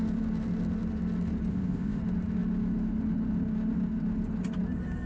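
Cabin noise inside a Boeing 737-800 slowing after touchdown: the CFM56 engines' steady hum over the rumble of the wheels on the runway. There is a short click about four and a half seconds in, and the noise eases slightly near the end.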